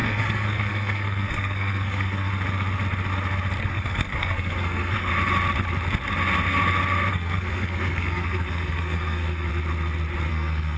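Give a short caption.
Motorcycle engine running at a steady cruise, heard over constant wind rush.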